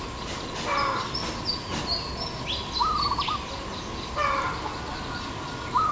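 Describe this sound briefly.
A dove cooing.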